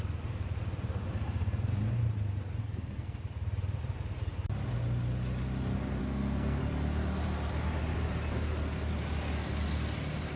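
Auto rickshaw's small engine running as it drives, heard from aboard, with a steady low hum whose pitch climbs and shifts about halfway through as it picks up speed.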